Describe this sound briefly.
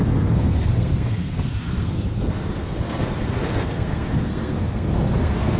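Wind buffeting the microphone while riding a snowboard downhill, with the hiss of the board sliding over the snow.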